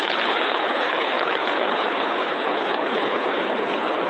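Steady, even rushing noise of a Super Heavy booster's Raptor engines firing in a static fire, heard through a ground camera's band-limited microphone.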